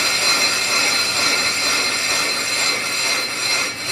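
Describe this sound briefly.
A Pro-Cut on-car brake lathe's cutting bits shaving a spinning 1998 Jeep Cherokee brake rotor, a steady metallic scraping with a high ringing.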